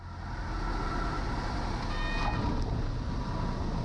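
Cabin noise of a single-engine high-wing light aircraft at low power on its landing rollout: a steady low engine and propeller drone with wind noise that fades in at the start. A brief high-pitched tone sounds about two seconds in.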